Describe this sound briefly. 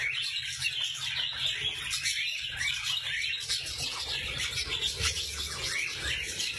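A flock of budgerigars and cockatiels chattering and chirping without a break, many short calls overlapping.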